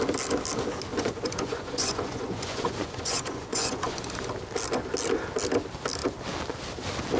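Socket ratchet clicking in short runs, pausing between them, as it tightens the nut on the truck's negative battery terminal clamp.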